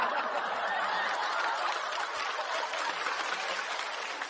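Studio audience applauding and laughing in response to a punchline, slowly dying down.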